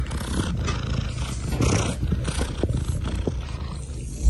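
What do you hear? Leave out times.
A cat purring: a low, steady rumble.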